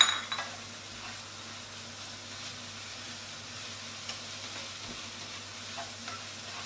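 Pad thai noodles with shrimp, bean sprouts and tofu sizzling in a non-stick wok while a wooden spatula stirs and tosses them. A sharp clink with a burst of sizzle comes right at the start, then a steady, even sizzle with a few light spatula scrapes.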